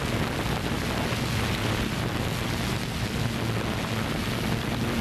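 Steady whir of a drone's motors and propellers, with the propeller wash rushing over its microphone and a constant low hum underneath.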